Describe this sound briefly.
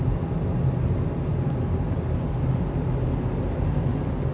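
Car driving, heard from inside the cabin.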